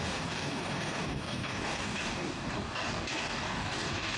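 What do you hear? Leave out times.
M62 diesel locomotive hauling a flaw-detection car along jointed track, its two-stroke diesel running and its wheels clicking over the rail joints as it pulls away.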